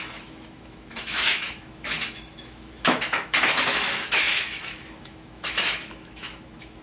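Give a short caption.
Spoons and chopsticks clinking and scraping against bowls during a meal.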